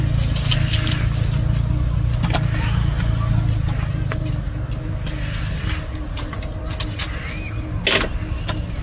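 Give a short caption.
Insects chirring steadily in the background.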